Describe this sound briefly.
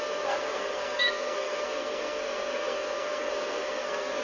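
Steady fan-like whir with a constant hum tone, from equipment running on the bench.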